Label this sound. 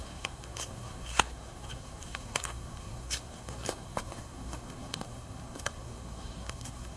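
masking tape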